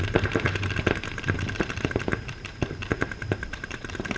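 Paintball markers firing rapid, irregular strings of shots: a quick succession of sharp pops, several a second.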